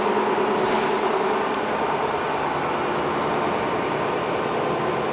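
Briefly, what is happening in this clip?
Interior running noise of a MAN NL323F A22 single-deck diesel city bus travelling slowly: a steady engine and drivetrain hum mixed with road noise and cabin rattles.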